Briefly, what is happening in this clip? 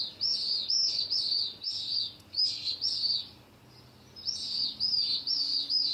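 Swifts screaming in flight.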